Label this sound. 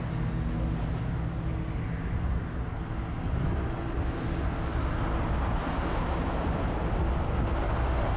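vehicle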